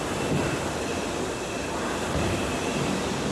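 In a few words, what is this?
medicine ball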